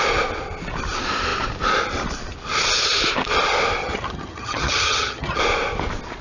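A hiker's breathing while walking, puffs every second or two, with light footsteps on a trail.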